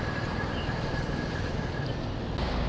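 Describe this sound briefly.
Steady traffic and road noise heard while riding an electric bicycle along city streets: a continuous hiss.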